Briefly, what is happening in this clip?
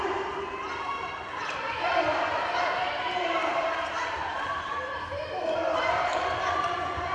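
A handball bouncing on the indoor court floor during play, with indistinct shouting voices of players and spectators throughout.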